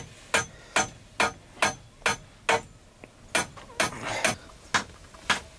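Metal spatula clanking against a wok in a steady rhythm, about two strikes a second, as food is stirred and fried.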